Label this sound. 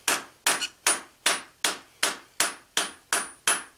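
hammer on anvil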